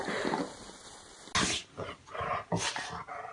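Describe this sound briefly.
A dog gnawing on a chew bone, with irregular clicks and scrapes.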